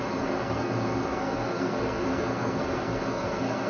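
Exhaust fans running, a steady whir with a low hum under it, drawing air through a laser enclosure while a diode laser engraves.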